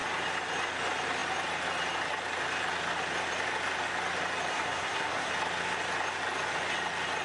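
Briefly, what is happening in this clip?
Truck-mounted borewell drilling rig running steadily: its engine and air compressor drive the drill while compressed air blows water and rock cuttings up out of the borehole.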